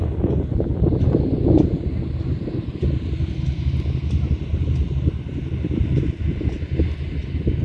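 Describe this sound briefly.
Engine noise: a steady low drone.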